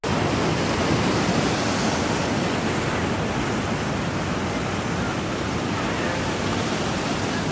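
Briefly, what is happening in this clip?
Ocean surf breaking and washing over rocks: a steady rushing of waves.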